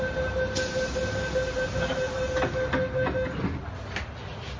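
MTR door-closing warning tone sounding steadily for about three and a half seconds, with a hiss partway through, as the train doors and platform screen doors shut with a few knocks near the end of the tone.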